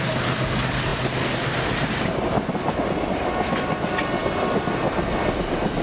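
Freight train of hopper wagons passing close by, its wheels clattering over the rails with a steady rumble. A low steady hum drops out about two seconds in.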